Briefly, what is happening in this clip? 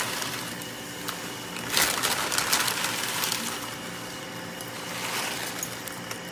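Bundles of dried rice vermicelli lowered into a pan of boiling water: several bursts of crackling and crunching as the brittle noodles go in.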